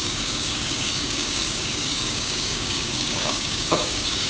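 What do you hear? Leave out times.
Kitchen mixer tap running into a stainless-steel sink as salt-cured mackerel fillets are rinsed under it to wash off the salt.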